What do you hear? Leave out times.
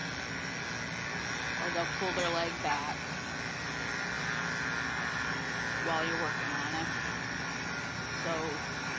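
Electric dog-grooming clippers running steadily as they shave a small dog's leg, a constant motor hum.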